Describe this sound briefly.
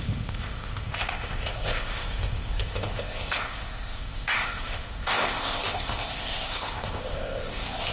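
Skateboard wheels rolling over concrete in a steady low rumble, with sharp clacks of the board hitting the pavement several times.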